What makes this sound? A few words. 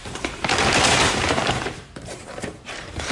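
paper bag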